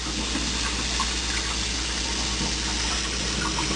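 Kitchen tap running in a steady rush of water.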